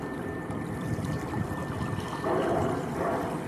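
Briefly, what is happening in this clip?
Southern Resident killer whales surfacing and exhaling.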